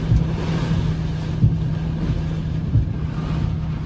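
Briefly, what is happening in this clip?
Derecho winds and heavy rain battering a car, heard from inside the cabin.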